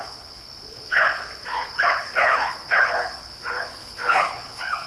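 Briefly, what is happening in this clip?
Beagle hounds baying on a rabbit's trail.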